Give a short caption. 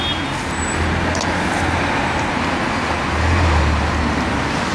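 Road traffic.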